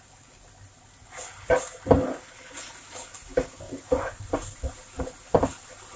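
Plastic spatula scraping and knocking against a nonstick frying pan as diced potatoes and carrots are stirred and tossed, in irregular strokes that start about a second in.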